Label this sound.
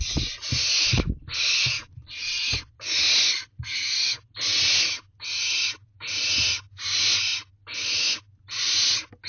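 barn owlet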